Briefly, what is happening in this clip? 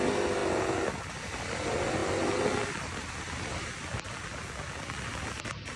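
KTM 1190 Adventure's V-twin engine running as the motorcycle rides along a dirt road, over a steady rush of wind noise.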